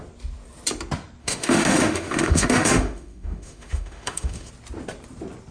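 Hands rummaging through tools and parts: light clinks and knocks, with a louder stretch of clattering and rustling about one and a half to two and a half seconds in.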